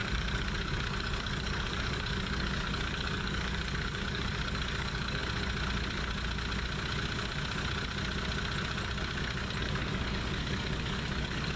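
Nissan TD42 straight-six diesel idling steadily with its new UFI clutch fan spinning and humming as it pulls air through the radiator.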